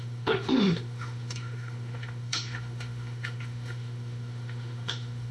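A person chewing a bite of honey-glazed garlic lamb chop, with sharp wet mouth clicks every so often and a short throaty vocal sound about half a second in. A steady low hum runs underneath.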